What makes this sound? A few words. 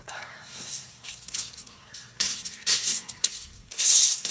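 power saw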